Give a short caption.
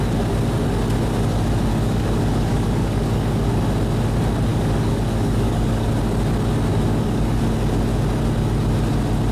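A single-engine light aircraft's engine and propeller droning steadily in flight, heard from inside the cockpit, with a deep hum and a few steady tones and no change in level.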